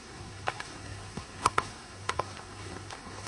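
Scattered light clicks and taps at irregular intervals, the sharpest about one and a half seconds in, over a faint low hum.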